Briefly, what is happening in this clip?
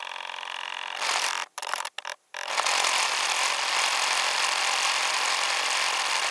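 Rushing wind and RC-plane motor and propeller noise picked up by a camera riding on the plane in flight.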